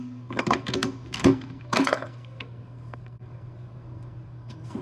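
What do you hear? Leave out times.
Metal clanks and rattles as a wheel is clamped onto a tire-changer machine, with the locking cone and nut set onto the centre shaft.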